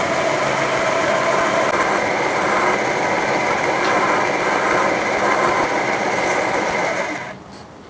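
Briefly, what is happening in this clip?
Mill-drill spindle drilling into a metal bar.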